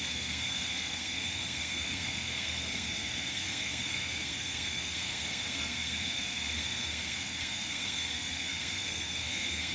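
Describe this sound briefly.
The magniX magni500 all-electric motor and propeller of a DHC-2 Beaver floatplane in steady flight, running at a constant setting with a high-pitched whine over the rush of wind past the wing.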